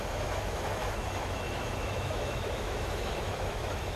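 Metro train running, heard from inside the carriage: a steady low rumble with a faint high whine over it.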